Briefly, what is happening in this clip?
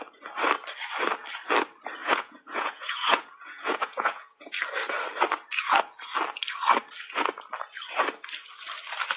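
Close-miked biting and chewing of refrozen ice chunks coated in matcha and milk powder: rapid, irregular crunches.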